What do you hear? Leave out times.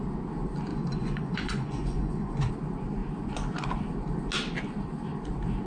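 Small plastic clicks and taps from a DPM 816 handheld coating thickness gauge as a battery is fitted into it: a handful of scattered sharp clicks.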